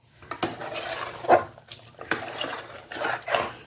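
Metal spoon stirring thick mutton gravy and scraping the sides of a metal pressure cooker, in separate scraping strokes about one a second, starting about half a second in.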